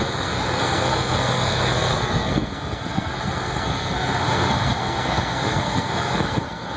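Fire truck engine running as the truck rolls slowly past at parade pace, a steady low rumble with a hum that eases off a few seconds in.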